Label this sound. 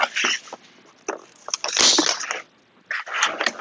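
cardboard box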